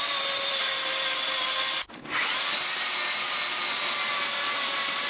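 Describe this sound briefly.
Corded electric chainsaw (Dnipro-M DSE-24DS, 40 cm bar) on a homemade rail sawmill ripping a walnut log lengthwise into boards: a steady high motor whine.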